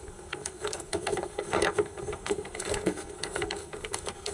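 Irregular light clicks and rattles from the cassette mechanism of a Sharp GF-6060 radio cassette as a hand works at the tape in its well. One louder click comes a little under two seconds in. The deck is in play but the take-up is not turning, which the owner puts down to a rubber drive belt.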